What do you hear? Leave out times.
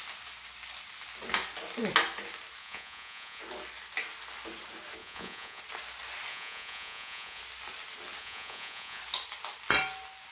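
Pajeon sizzling in oil on an electric griddle, a steady hiss.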